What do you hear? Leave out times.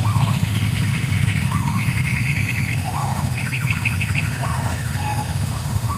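Birds chirping, with rapid trilled phrases and short scattered calls, over a steady low rumble.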